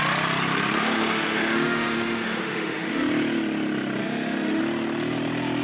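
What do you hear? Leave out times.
Quad bike engine running and revving as it rides away along the wet track, its pitch rising and falling.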